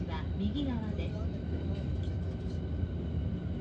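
Steady low rumble of a train running, heard from inside a double-decker Green car.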